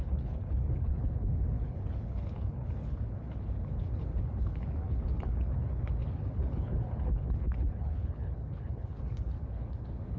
Black Rock City, Nevada, USA - Temple of Direction Burn
Perspective inside the safety perimeter at the extremely hot burning of the Temple of Direction at the culmination of the Burning Man event 2019. Recorded in ambisonic B Format on a Twirling 720 Lite mic and Samsung S9 android smartphone, downmixed into binaural